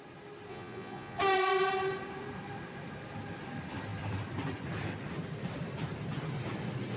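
A Renfe class 253 electric locomotive gives one horn blast, just under a second long, about a second in, as it runs through the station without stopping. Then comes the growing rumble and clatter of the freight train's empty flat wagons rolling past at speed.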